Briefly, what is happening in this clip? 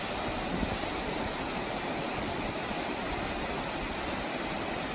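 Sea surf breaking and washing up a shallow sandy beach at the water's edge.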